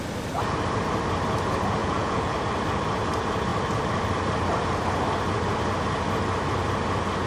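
Fire engine running while parked: a steady engine drone with a constant higher hum over it, louder from about half a second in.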